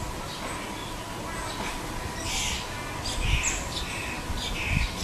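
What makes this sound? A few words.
songbird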